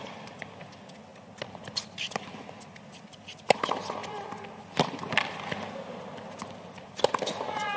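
Tennis rally on a hard court: the ball is struck back and forth by rackets, one sharp crack every second or so, with the players' grunts on some shots.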